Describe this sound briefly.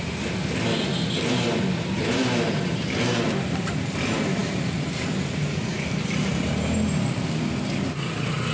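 Road traffic.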